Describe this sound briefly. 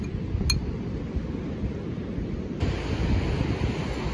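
Wind buffeting the microphone and sea surf washing on the shore, over a run of short outdoor clips cut together.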